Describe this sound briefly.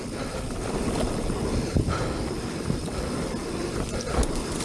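Mountain bike rolling fast down a dirt singletrack: continuous tyre noise on the dirt with rattle from the bike, broken by a few sharp knocks over bumps.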